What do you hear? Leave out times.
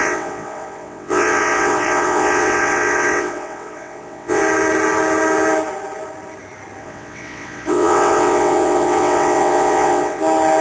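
An Amtrak GE P42DC diesel locomotive's air horn sounds a chord in four blasts, long, long, short, long: the crossing signal.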